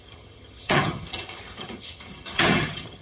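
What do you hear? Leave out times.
Front-loading washing machine door being slammed shut.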